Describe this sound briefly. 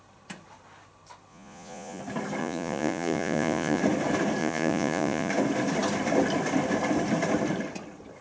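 Zanussi ZWC1300 compact washing machine on its final rinse.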